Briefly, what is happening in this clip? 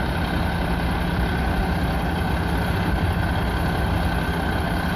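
Low rumble of a vehicle engine.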